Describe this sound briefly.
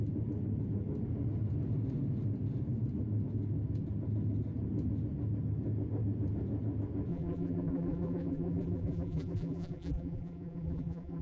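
BLS RABe 515 double-deck electric multiple unit running, heard from the driver's cab.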